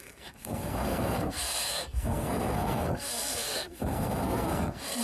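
A man blowing hard into a small wood fire under a cooking pot to revive the flames: about five long blows, each lasting about a second, with short pauses between them for breath.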